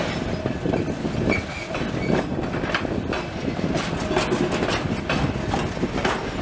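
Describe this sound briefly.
Narrow-gauge passenger coaches of the White Pass & Yukon Route rolling slowly past close by. Their wheels knock and click irregularly over the rail joints over a low rumble, with a thin wheel squeal.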